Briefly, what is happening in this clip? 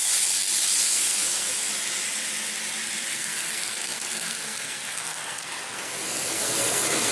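N scale Bachmann Spectrum Santa Fe F7 model locomotive and passenger cars running on the track.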